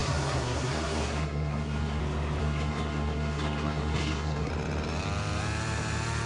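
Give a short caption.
Gas chainsaw running in the tree, mostly held at full throttle while cutting.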